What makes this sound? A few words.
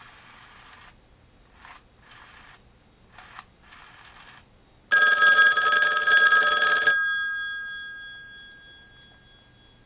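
telephone bell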